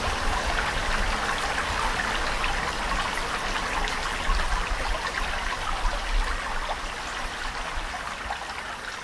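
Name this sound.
water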